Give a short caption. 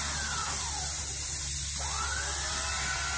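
Loud, steady hiss of steam from a propane-fired live-steam locomotive.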